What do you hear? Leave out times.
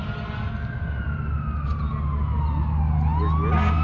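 Emergency vehicle siren on a slow wail, its pitch rising, falling and rising again.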